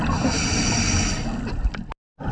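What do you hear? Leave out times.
Scuba regulator breathing heard underwater.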